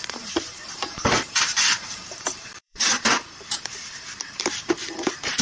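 Scattered light clicks and knocks with a few short scrapes: kitchen handling noise, with the loudest scrapes about one and a half seconds in and a sharp knock about three seconds in.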